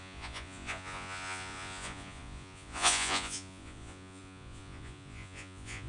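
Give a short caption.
Handling noises from a plastic action figure and its hammer accessory.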